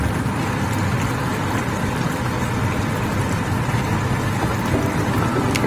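Ground beef and diced vegetables simmering and sizzling in a stainless steel wok, a steady hiss and bubble while a wooden spatula stirs through them, with one sharp knock about five seconds in.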